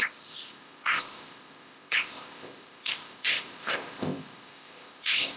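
Chalk writing on a blackboard: a string of short, sharp chalk strokes and taps, about eight of them, coming closer together in the second half.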